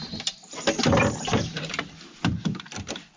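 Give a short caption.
Irregular knocks and thumps of handling in a small fishing boat.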